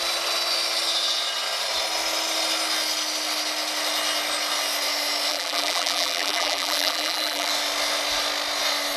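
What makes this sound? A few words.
mitre saw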